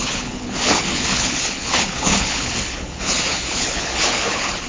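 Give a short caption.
Plastic bag and bubble wrap rustling and crinkling as a package is unwrapped by hand, with a few sharper crackles.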